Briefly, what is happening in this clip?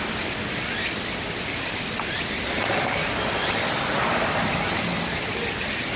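Outdoor evening ambience dominated by a steady, high-pitched insect trill.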